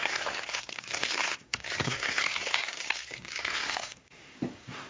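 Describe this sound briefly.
A wooden spoon stirring and scraping a thick, sticky mixture of cooked rice and chopped apple for a rice and apple pudding in a metal pot: wet squelching and scraping in two stretches.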